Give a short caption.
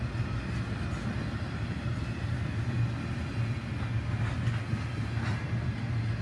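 CSX intermodal freight train's loaded cars rolling past: a steady rumble of wheels on rail.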